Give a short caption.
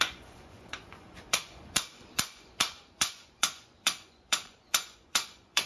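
Hammer striking the top of a metal earth-ground rod, driving it into wet soil.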